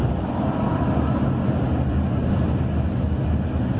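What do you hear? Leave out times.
Steady engine, tyre and wind noise of a truck driving along a paved highway.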